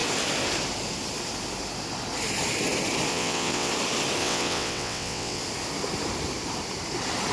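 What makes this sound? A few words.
sea waves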